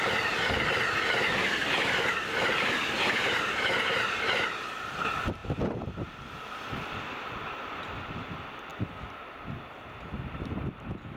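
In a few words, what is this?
train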